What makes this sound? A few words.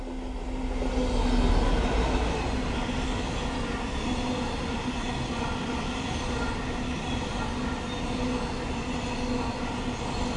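freight train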